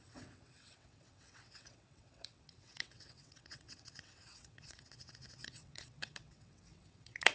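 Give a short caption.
An eyeshadow compact clicking a few times as it is opened.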